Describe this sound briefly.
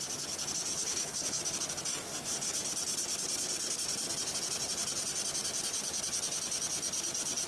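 Felt-tip marker scratching and rubbing on paper in rapid back-and-forth strokes as an area is coloured in solid. Faint and steady, with a few brief pauses between bursts of strokes.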